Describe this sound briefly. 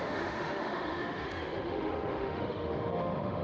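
A formation of jet aircraft passing overhead.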